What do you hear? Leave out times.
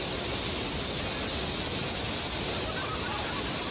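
Steady, even rush of water from an artificial waterfall pouring into a stream.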